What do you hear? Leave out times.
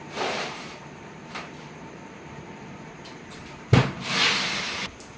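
Handling noises from working on a plastic-wrapped split AC indoor unit.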